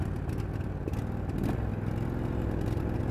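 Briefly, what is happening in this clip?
Craftsman DLT lawn tractor's engine being cranked by its electric starter in several short tries.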